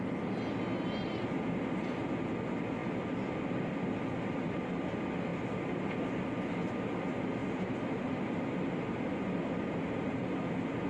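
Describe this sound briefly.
Steady cabin noise inside an Airbus A380 in flight: the even rush of its Rolls-Royce Trent 900 engines and the airflow over the fuselage, with a faint steady whine.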